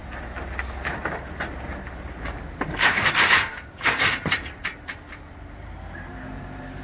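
Volvo compact wheel loader's diesel engine running as it dumps a bucket of sand into a wooden-sided utility trailer; the sand pours in with a loud rush about three seconds in, followed by a few sharp knocks.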